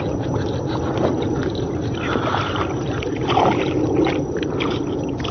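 Light water splashing and sloshing from a small hooked bass struggling at the surface on a fly line, with a brief splash about three and a half seconds in, over steady background noise.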